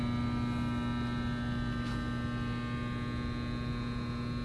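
Steady electrical mains hum: a fixed low tone with a thin, high buzz above it, unchanging throughout.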